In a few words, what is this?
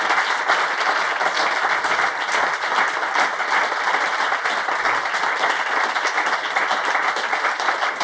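applause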